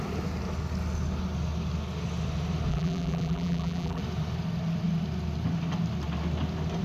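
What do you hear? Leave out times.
Tata Hitachi Zaxis crawler excavator's diesel engine running steadily as it digs.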